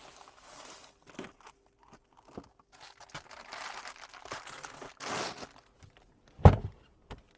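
Plastic bag crinkling and rustling as it is handled inside a portable fridge, with rustling heaviest in the middle. A single loud thump comes about six and a half seconds in.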